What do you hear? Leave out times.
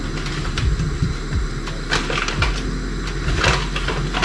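Scattered light clicks and knocks of things being handled in a kitchen, irregularly spaced, some with a dull thud, over a steady low hum.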